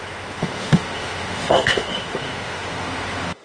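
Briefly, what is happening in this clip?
Cats batting and pawing at a cardboard box through its hand holes.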